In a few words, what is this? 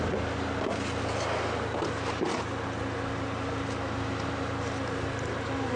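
hum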